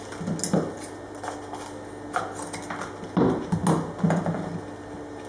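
Scissors snipping carbon fiber and being picked up and set down on a metal worktable: a handful of short clicks and knocks, the loudest about halfway through.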